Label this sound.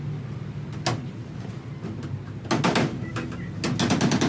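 hammer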